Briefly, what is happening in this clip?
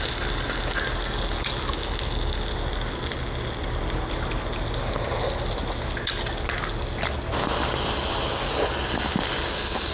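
Pork sizzling steadily on an electric tabletop grill plate, with scattered small clicks and taps from eating with chopsticks.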